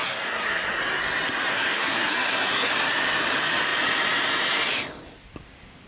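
Handheld gas blowtorch burning with a loud, steady hiss as its flame heats a cow's hoof before a block is glued on. The hiss cuts off suddenly about five seconds in as the torch is shut off.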